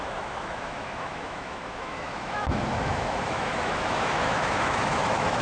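An aerial firework shell bursting with one sharp bang almost two and a half seconds in, over a steady murmur of crowd voices and surf.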